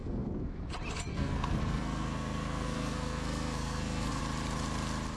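Small petrol engine of a portable water pump starting up: rough and uneven at first, then catching and running at a steady speed from about a second in, until it cuts off abruptly near the end.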